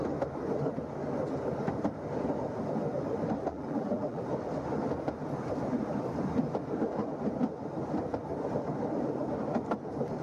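Narrow-gauge railway carriage running along the track, heard from on board: a steady rumble from the wheels and coach, with faint scattered clicks from the rails.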